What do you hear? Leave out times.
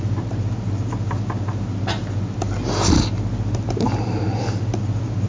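A steady low hum with scattered faint taps and scrapes of a stylus writing on a tablet screen.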